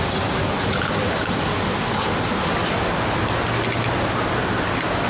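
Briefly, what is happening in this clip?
Cats chewing dry kibble.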